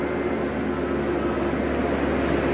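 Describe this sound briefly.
TYM T574 tractor's diesel engine running steadily under load while its front-loader bucket pushes mud through shallow, rushing creek water.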